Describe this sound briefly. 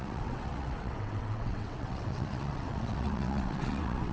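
Road traffic at a signalled intersection: car and truck engines running and pulling away, their pitch rising, over a steady hiss of tyres.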